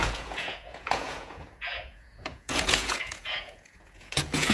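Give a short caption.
Crumpled brown kraft packing paper rustling and crinkling as it is handled and pulled out of a cardboard box, in irregular bursts.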